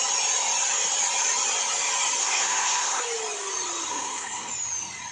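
Angle grinder with a cut-off disc running with a steady whine, then switched off about three seconds in, its pitch falling as the motor and disc spin down.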